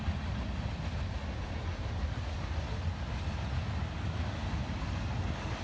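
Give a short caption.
Manifest freight train's cars rolling past steadily, the steel wheels on the rails making a continuous rumble with a few faint clacks.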